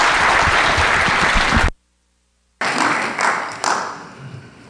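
Congregation applauding, broken off by a click and about a second of dead silence roughly two seconds in; the clapping then returns with a few last scattered claps and dies away.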